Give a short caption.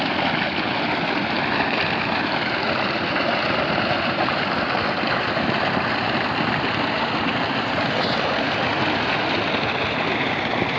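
Water gushing from the solar pump's 4-inch delivery pipe and splashing into a channel.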